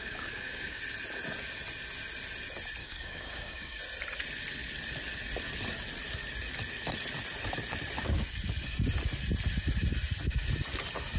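Steady hiss of running water from a hose nozzle splashing onto a fish and a plastic cleaning-table mat. From about seven and a half seconds in, irregular low knocks and thumps as the fish and knife are handled on the table.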